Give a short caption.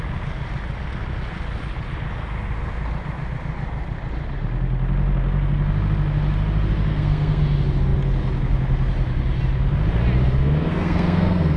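Land Rover Discovery 1 engine running as the vehicle drives over rough off-road tracks, heard from the bonnet.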